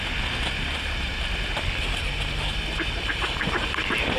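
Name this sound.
duck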